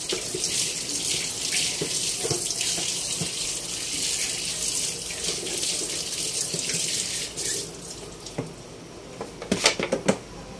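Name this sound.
water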